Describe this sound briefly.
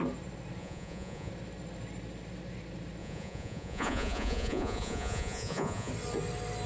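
Compact excavator's diesel engine and hydraulics working as it grabs and moves logs with its bucket and thumb, running harder at times and easing off in between. Now and then come sharp knocks of the logs striking each other and the steel.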